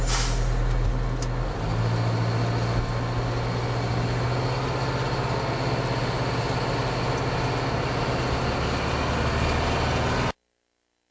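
Heavy truck's diesel engine running steadily at a low pitch as the truck drives across the bridge, with a short hiss about half a second in. The sound cuts off suddenly near the end.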